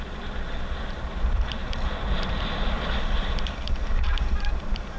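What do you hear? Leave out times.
Mountain bike riding fast down a dirt and gravel trail: tyres rolling over loose ground with constant rattling and clatter from the bike, and gusting wind buffeting the camera microphone.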